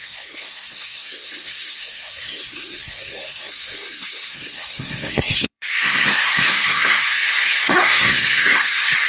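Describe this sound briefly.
Raw chicken sizzling in hot oil and fried onions in a kadhai, a steady frying hiss broken by several sudden cuts.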